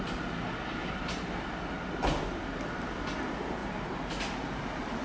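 A CP 1400-class locomotive's English Electric eight-cylinder diesel engine running steadily with a low sound as the locomotive moves away. Sharp clicks come about once a second, the loudest just past two seconds in.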